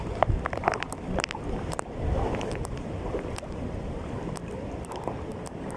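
Water sloshing and splashing as legs wade through knee-deep floodwater, with scattered sharp ticks throughout.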